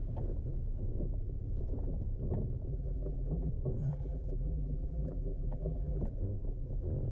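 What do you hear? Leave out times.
Chevy Colorado ZR2 heard from inside the cab while it drives slowly over a dirt and rock trail: a steady low rumble of engine and tyres, with scattered small knocks and clicks.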